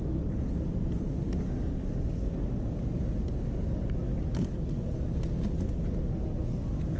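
Steady low rumble of an airport terminal hall, with a few light knocks as a suitcase is pushed down into a cardboard cabin-bag sizing box.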